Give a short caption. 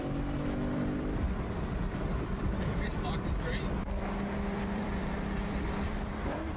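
BMW M3's V8 heard from inside the cabin at freeway speed: a steady engine drone over road noise.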